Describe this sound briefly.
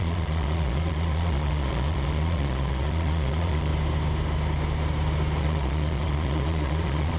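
Single-engine light aircraft's engine and propeller running steadily in cruise, heard as a constant low drone from inside the cabin.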